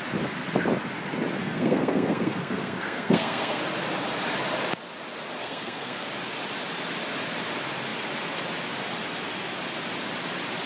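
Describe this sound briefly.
City road traffic heard from a moving bicycle: a steady wash of car and engine noise.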